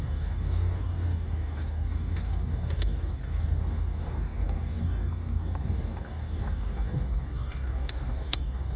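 Inside the cab of a Toyota Sequoia driving on a dirt fire road: the V8 engine and tyres make a steady low rumble. A few sharp clicks come through, one about three seconds in and two near the end.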